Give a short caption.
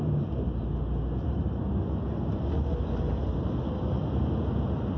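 Passenger train running at speed, heard from inside the carriage: a steady rumble of wheels on rails.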